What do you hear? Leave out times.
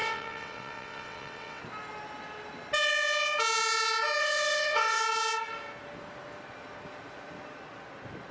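Fire truck two-tone sirens.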